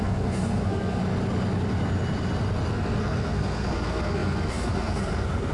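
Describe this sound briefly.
Road vehicle heard from inside its cabin while driving: a steady engine hum and road noise.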